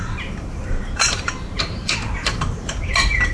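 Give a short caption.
Breaker bar and socket clinking on a car wheel's lug nuts by hand, a few sharp metallic clinks.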